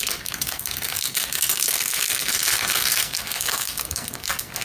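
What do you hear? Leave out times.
Thin clear plastic wrapper crinkling as small eraser toy pieces are pushed back inside it, with a couple of brief lulls.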